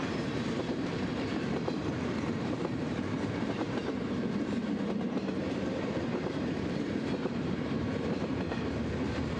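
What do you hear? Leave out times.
Double-stack intermodal container train rolling steadily past: a continuous rumble and clatter of freight-car wheels on the rails.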